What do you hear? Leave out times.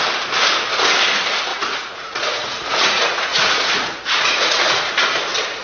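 Stainless steel plate armour and mail clanking and rattling on a moving wearer.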